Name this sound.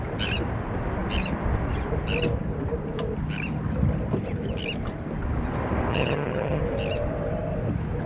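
bird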